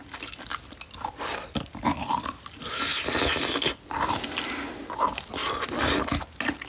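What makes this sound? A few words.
chewing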